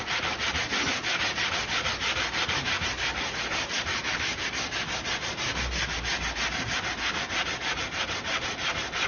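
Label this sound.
sanding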